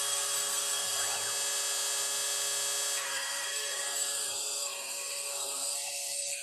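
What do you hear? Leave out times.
CNC router spindle running steadily at high speed with an end mill while making a light facing pass, skimming a few thousandths off the top face of a small part.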